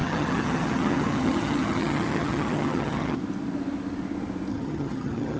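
Steady hum of road traffic, with its higher hiss falling away abruptly about three seconds in and a low rumble rising near the end.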